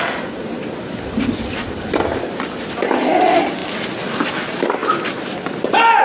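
Tennis ball knocks, a few sharp separate thuds about a second or two apart, from bounces and racket strikes, over a low crowd hush.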